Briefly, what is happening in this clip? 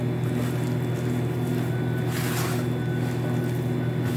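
Steady low machine hum, holding the same few low tones without a break.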